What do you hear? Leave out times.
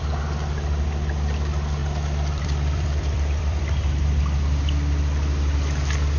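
Woodland ambience beside a shallow stream: a faint trickle of water over a steady low rumble, with a few small clicks and rustles.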